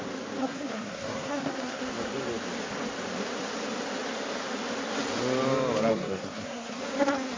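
Honeybee colony buzzing in a steady drone over the opened top bars of a Kenyan top-bar hive, the bees stirred up by the opening and the smoke.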